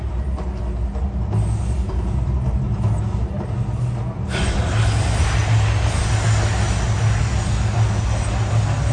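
Man-made volcano attraction erupting: a steady deep rumble under bursts of gas flames, with a rushing noise that grows much louder about four and a half seconds in.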